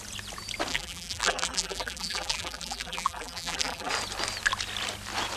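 Outdoor farmyard ambience: small birds chirping in short high calls, with scattered knocks and clatter of work, over a steady low hum.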